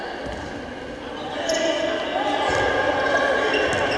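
Basketball arena ambience during a game: a low background of faint voices and court noise in a large hall, getting a little louder after about a second and a half.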